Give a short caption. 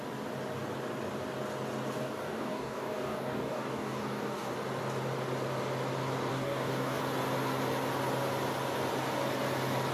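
Peterbilt semi-truck's diesel engine running steadily as the tractor-trailer backs up toward the loading dock, growing louder as it comes closer.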